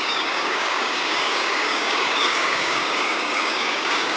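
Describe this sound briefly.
Seabird colony din: many guillemots and kittiwakes on the breeding cliff calling at once, a steady dense chorus with sharper high calls standing out here and there.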